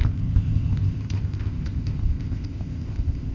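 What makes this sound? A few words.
truck engine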